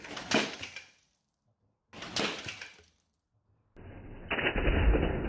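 Two short, sudden crashes, two seconds apart, each dying away within a second. Then a Lego Technic Mercedes Arocs truck model runs into a Lego Technic Dodge Charger model: a heavy thud about a second after the sound cuts in, followed by loose plastic Technic parts clattering.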